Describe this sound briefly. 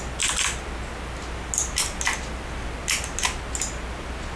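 Computer keyboard keys tapped lightly in scattered short clusters, some in quick pairs, as shortcut keys are pressed to move mesh vertices.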